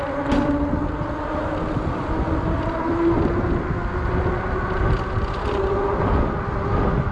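A small motor humming steadily, its pitch creeping slowly upward, over a low wind rumble on the microphone.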